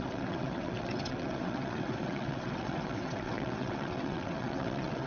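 Propane turkey fryer in use: a steady hiss of the burner under the pot and the bubbling of hot peanut oil around a whole turkey as it goes down into the oil.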